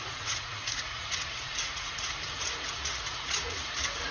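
Chicken hearts frying in very hot oil over high heat, sizzling with scattered pops and crackles, over a steady low hum.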